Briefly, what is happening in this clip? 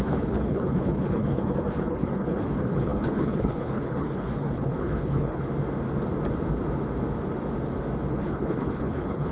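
Engine and tyre noise heard inside a moving car's cabin.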